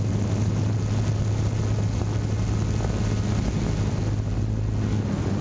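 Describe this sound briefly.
Electric motor and propeller of a small camera-carrying remote-controlled aircraft, heard from its onboard camera with wind rushing past: a steady, loud hum.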